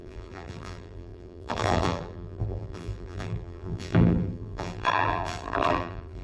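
Knocks and clinks of a glass Pyrex baking dish being slid into a microwave oven, one clink ringing briefly, followed by a knock about five and a half seconds in as the microwave door is shut.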